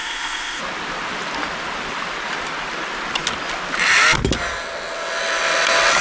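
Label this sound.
nail gun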